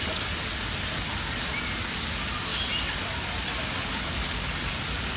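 A small stream running steadily over rocks, with a few faint bird chirps, one of them a short looping call near the end.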